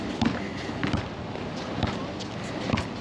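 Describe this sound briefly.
About six sharp knocks at uneven intervals, over a steady outdoor hiss.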